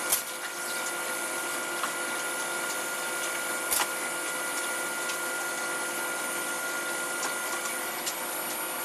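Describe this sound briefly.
Hand dishwashing at a kitchen sink: a few sharp clinks and knocks of dishes and plastic containers over a steady machine-like hum.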